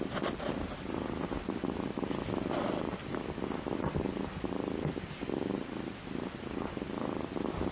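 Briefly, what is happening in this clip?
Cat purring steadily, a soft continuous rumble.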